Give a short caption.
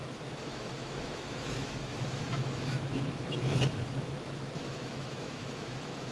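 Steady low background hum, with a few faint light clicks of metal tweezers working on the opened phone's flex cables and board.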